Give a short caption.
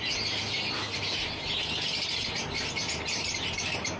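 Budgerigars chattering and squawking in fast, rasping bursts that swell and fade in waves.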